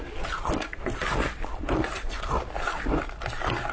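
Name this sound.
ice chewing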